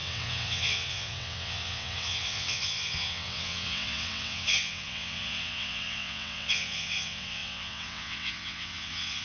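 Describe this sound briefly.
Small two-stroke engine of a brush cutter running steadily while clearing weeds, its pitch and strength wavering, with a few sharp ticks.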